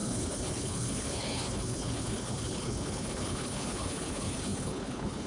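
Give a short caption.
Belt linisher running, its abrasive belt grinding a bare steel shaft pressed against the contact wheel: the first linish that takes the steel down to remove pitting. A steady, even grinding noise.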